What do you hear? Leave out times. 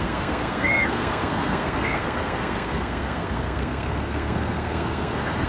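Steady surf, waves breaking and washing up a sandy beach, with wind on the microphone.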